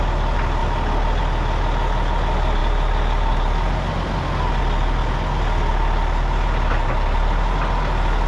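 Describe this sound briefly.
A heavy truck's engine running steadily: a deep, even hum with a thin, steady high whine over it.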